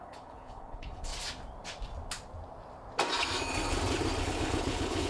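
Rebuilt 1835cc air-cooled VW flat-four engine running on a stand while its carburetors are adjusted, with scattered clicks over a low rumble. A little past halfway it jumps suddenly to a much louder, steady run.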